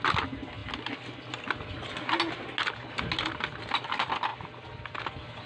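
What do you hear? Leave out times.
Plastic toy pieces from a toy veterinarian kit clicking and knocking irregularly as they are picked up and moved around.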